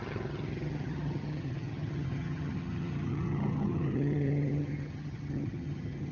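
A motor vehicle engine accelerating, its pitch rising steadily for about three seconds before dropping away about four and a half seconds in.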